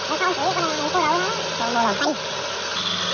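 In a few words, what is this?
lathe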